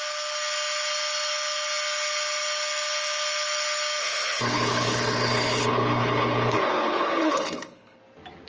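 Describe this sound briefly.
Metal lathe turning a hardwood handle blank with a carbide cutting tool.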